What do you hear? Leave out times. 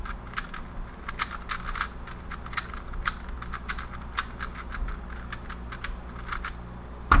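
A 3x3 Rubik's speed cube being scrambled by hand.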